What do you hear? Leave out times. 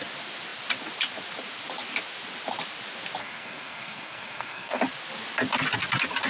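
Computer keyboard keys clicking.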